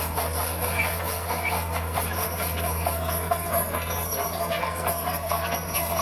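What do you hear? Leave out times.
Komatsu crawler bulldozer working under load, its diesel engine running steadily while the steel tracks clatter and squeal as the blade pushes rock and soil.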